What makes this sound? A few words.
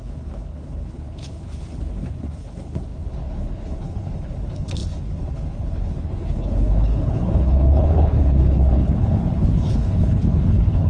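car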